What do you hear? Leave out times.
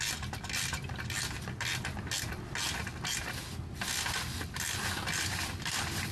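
Irregular metallic clicks and rattles of fittings being handled at the gauge and air-valve end of an Accusump oil accumulator while its air pre-charge is pumped up to 40 psi.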